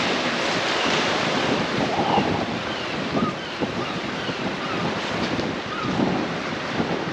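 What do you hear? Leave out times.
Wind and lapping water along a harbour wall.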